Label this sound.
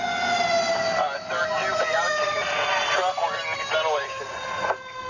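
siren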